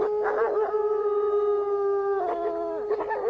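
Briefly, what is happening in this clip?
Gray wolves howling together: one long howl held at a steady pitch throughout.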